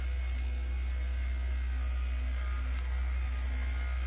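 Daikin JT1G inverter compressor in a VRV package unit running with a loud, steady low hum and faint steady higher tones. The compressor is failing.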